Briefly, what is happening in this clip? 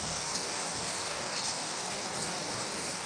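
Heavy rain pouring down in a steady, dense hiss onto a water-covered street and pavement.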